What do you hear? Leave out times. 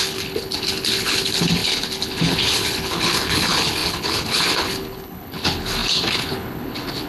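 Long lemongrass leaves rustling and crinkling as they are bent, twisted and knotted by hand, with many small crackles.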